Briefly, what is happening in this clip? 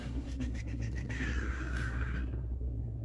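Ford Ranger pickup idling, a steady low hum heard from inside the cab.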